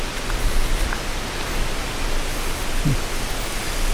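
Wind buffeting the microphone: an uneven, gusting rumble of noise with a rustle over it.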